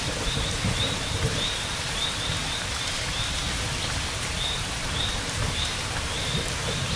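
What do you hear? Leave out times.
Steady rain falling, with low rolling thunder that swells and fades several times.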